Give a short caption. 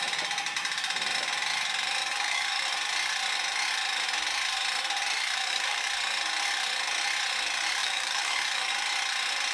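The crane's boat winch winding in steadily, a continuous mechanical whirr, as it lifts a sheet of mild steel plate hung from two permanent lifting magnets.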